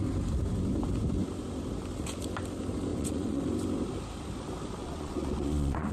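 Hyundai i10 hatchback on the move, a low engine and road rumble heard from the open driver's window.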